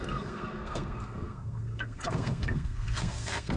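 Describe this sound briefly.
Water splashing and sloshing against the side of a small boat as a hooked fish is held at the surface, with a few knocks on the hull and two loud splashes.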